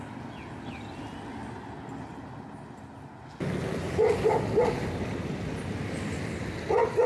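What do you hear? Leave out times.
A dog barking off and on, short barks in groups of two or three, over steady outdoor background noise.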